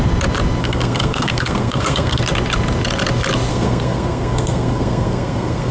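Typing on a computer keyboard: a quick, uneven run of key clicks that stops about three seconds in, followed by one fainter single click.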